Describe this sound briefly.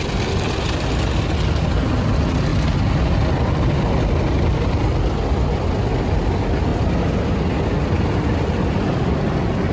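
WashTec SoftCare Prevo rollover car wash heard from inside the car: the green foam brushes scrub the bodywork while water sprays, a steady loud rush.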